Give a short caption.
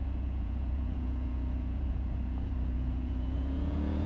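Triumph Tiger 850 Sport's three-cylinder engine running at fairly steady revs on the move, its pitch drifting gently up and down.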